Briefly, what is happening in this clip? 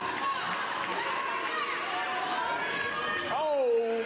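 Basketball being dribbled on a hardwood gym floor during a game, under a steady mix of players' and spectators' voices.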